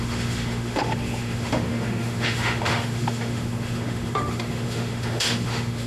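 A steady low hum with a scattering of light clicks and clinks from small hard objects being handled, about six in all, the loudest about five seconds in.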